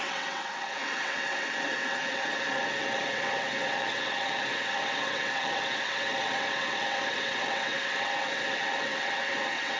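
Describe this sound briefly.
Milling machine spindle running as an end mill cuts hex flats into a bolt head under flood coolant: a steady whine over a constant cutting hiss.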